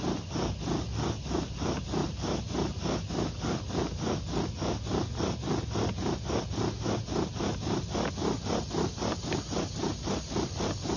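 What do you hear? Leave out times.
Bow drill at work: a Virginia pine spindle spun back and forth in a Virginia pine fireboard under a fatwood bearing block, rubbing and scraping in a fast, even rhythm of bow strokes as it grinds out fresh wood dust.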